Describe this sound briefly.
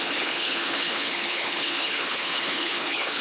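1800-watt, 2300 psi electric pressure washer running steadily, its motor and pump humming with a high whine under the hiss of a 15-degree fan of water spraying onto a mossy wooden deck.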